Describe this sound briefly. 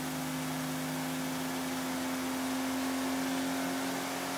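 Nissan GT-R's VR38DETT twin-turbo V6 running hard under load on an engine test bench, its turbocharger glowing red-hot. It makes a steady high drone with hiss that slowly rises in pitch and loudness.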